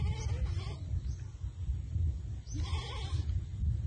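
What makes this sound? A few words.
animal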